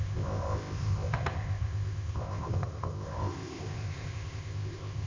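Cupra Formentor with an ASG aftermarket sport exhaust through quad tailpipes, revved several times while standing still; the exhaust note rises and falls with each blip.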